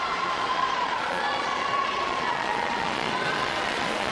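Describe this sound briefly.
Crowd of spectators and teammates shouting and cheering on the swimmers in a race, many high-pitched voices overlapping, with water splashing beneath.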